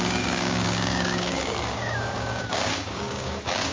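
Monster truck engine running loud and hard at high revs. Two short, sharp noise bursts come near the end.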